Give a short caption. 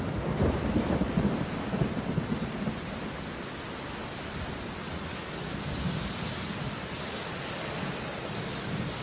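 Steady heavy rain with thunder.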